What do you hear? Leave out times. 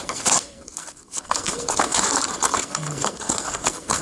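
Clear plastic blister packaging and its cardboard backing crinkling and tearing in irregular bursts as a small toy engine is pried out by hand, close to the microphone.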